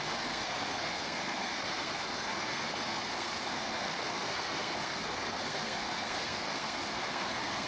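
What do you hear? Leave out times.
River water running steadily, a constant even rush of flowing water.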